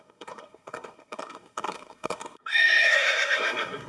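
Horse hooves clip-clopping at an even walk, six hoof beats a little under half a second apart, then a horse whinnying, a loud wavering call that falls in pitch and fades out.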